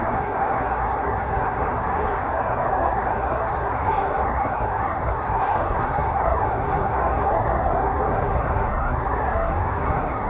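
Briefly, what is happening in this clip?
Steady hum of distant motorway traffic, even throughout.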